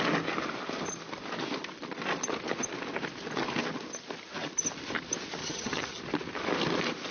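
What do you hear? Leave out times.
Mountain-bike tyres crunching and rattling over loose scree and stones on a fast descent, with the bike's frame and parts clattering.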